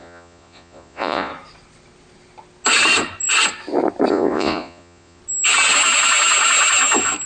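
Power tool with an inch-and-an-eighth socket screwing a mini skid steer's track tensioner in, retracting it. It runs in a few short bursts, then steadily for about two seconds near the end.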